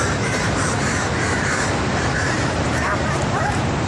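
Steady outdoor background noise, with a few faint short calls near the end.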